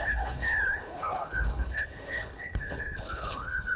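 Someone whistling a slow tune: one clear note held, then dipping down and gliding back up several times. A single sharp click comes near the end.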